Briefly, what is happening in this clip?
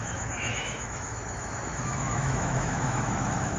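Chital (spotted deer) alarm calls.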